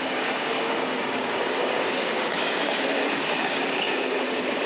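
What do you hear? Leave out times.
SNCF BB 26000-class electric locomotive passing.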